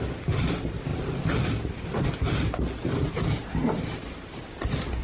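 Whole-wheat bread dough being kneaded by hand on a wooden table: soft thuds and pushes as the dough is pressed and folded, about once a second.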